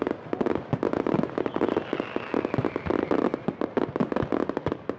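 Fireworks display: aerial shells bursting in rapid, overlapping bangs, several a second, over a continuous din.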